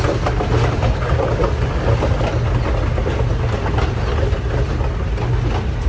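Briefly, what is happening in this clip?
Train running on the rails, heard from on board: a steady low rumble with irregular clicks and rattles from the wheels and carriage.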